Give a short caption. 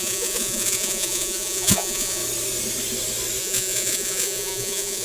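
Kitchen tap running steadily into a stainless steel sink while dishes are scrubbed by hand.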